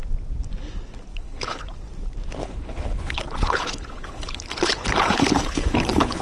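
Water splashing and sloshing with scattered knocks and handling noises, over a low wind rumble on the microphone; the noises are busiest about two-thirds of the way through.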